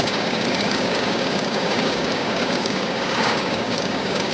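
Steady road and tyre noise heard inside a car cruising at highway speed, with a faint click near the end.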